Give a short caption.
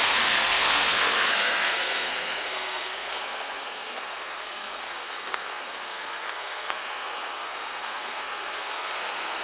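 Steady hiss of rain on a flooded street.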